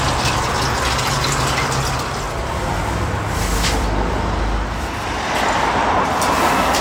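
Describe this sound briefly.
Gas-fired clay tandoor giving off a steady rushing hiss.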